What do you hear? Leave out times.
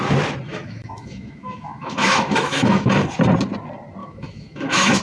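Pneumatic nail gun firing nails into wooden cabinet panels.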